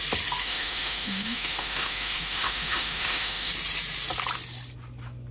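Tap water splashing onto blanched beef ribs in a plastic basin as hands rub and rinse them. The splashing stops abruptly near the end, leaving a faint low hum.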